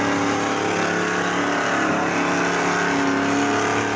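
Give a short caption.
Mud buggy's engine running steadily under load as the big tires churn through deep mud.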